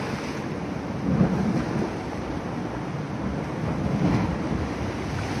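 Sea waves washing against shore rocks, with wind on the microphone; the wash swells about one and a half seconds in and again about four seconds in.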